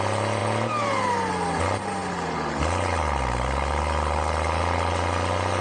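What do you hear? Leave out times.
Small farm tractor engine running under load while pulling a disc harrow, its note slowly falling and rising.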